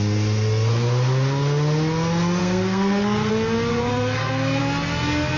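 2022 Suzuki Hayabusa's 1340cc inline-four, breathing through a small eBay aftermarket exhaust, pulling on a dyno: the engine note climbs steadily in pitch from about half a second in.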